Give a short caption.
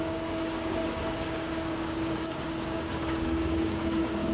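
Tap water running and splashing into a stainless steel sink as shrimp are rinsed by hand, over a steady hum.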